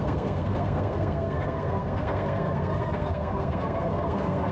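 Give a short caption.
Steam roller passing close by, its engine running with a steady, loud mechanical noise.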